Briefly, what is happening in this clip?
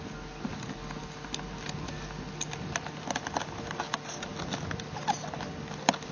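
Dashcam cable being pushed into the gap between the car's headliner and roof trim with a pry tool: irregular small clicks, ticks and scratches of plastic and cable, over a faint steady hum.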